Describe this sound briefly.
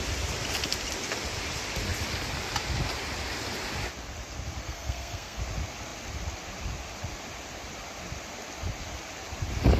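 Shallow mountain stream running over rocks, with wind buffeting the microphone in low gusts and a few light clicks.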